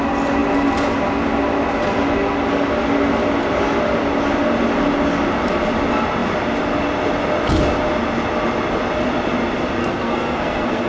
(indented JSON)
{
  "title": "Neustadt-Nord, Cologne, Germany - parking area near railroad",
  "date": "2012-12-04 22:30:00",
  "description": "parking in front of dance center, people leaving the building, drops, trains, early winter night ambience\n(Sony PCM D50)",
  "latitude": "50.94",
  "longitude": "6.93",
  "altitude": "54",
  "timezone": "Europe/Berlin"
}